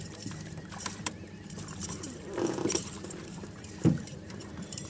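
Light clicks and rattling of fishing tackle being handled in an aluminium boat, with a short rushing noise about two and a half seconds in and one dull knock about four seconds in.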